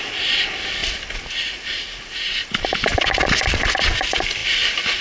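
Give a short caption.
Mountain bike rolling down a dirt forest trail over a steady high hiss.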